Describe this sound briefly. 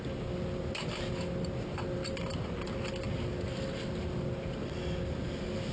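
Steady low hum of a boat waiting in a lock chamber.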